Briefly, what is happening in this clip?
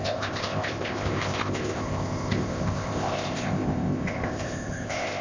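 Autocar ACX McNeilus Zero Radius side-loader garbage truck running, its hydraulics giving a wavering whine over the engine, with scattered clanks and bangs as the arm grabs, lifts and dumps carts.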